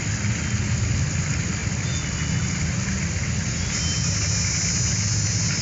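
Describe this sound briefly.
Steady low hum under an even hiss, with a faint high trill late on.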